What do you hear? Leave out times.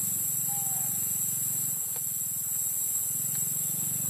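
Insects chirring in one steady high tone throughout.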